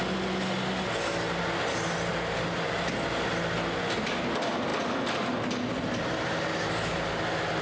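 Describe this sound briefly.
Bobcat S250 skid-steer loader's diesel engine running steadily under load as it pushes litter.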